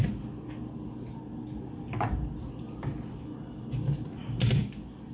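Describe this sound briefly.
Several sharp clinks and knocks of metal cookware as handfuls of cooked noodles go from a metal strainer into a frying pan.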